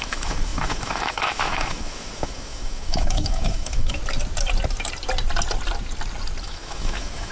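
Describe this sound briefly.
Metal camp cookware clinking and knocking as a small kettle and pot are handled on a camp stove, with water being poured into a pot.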